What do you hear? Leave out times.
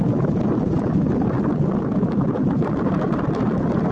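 Steady, loud wind rushing over the camera's built-in microphone, an even roar that hardly changes in level.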